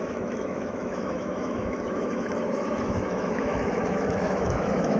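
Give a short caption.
Radio-controlled model cabin-cruiser boat running on a pond.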